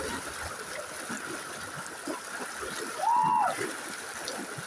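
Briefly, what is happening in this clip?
Fast muddy floodwater rushing and splashing close by, with people floating in the current.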